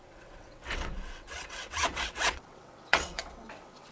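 Hacksaw cutting through white plastic pipe: a quick run of about six strokes, finishing the cut. A sharp knock follows about three seconds in.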